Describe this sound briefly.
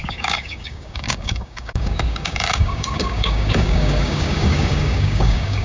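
Small metal clicks and clinks from bolts and a 1/4-inch drive socket and extension being handled at a scooter's CVT cover.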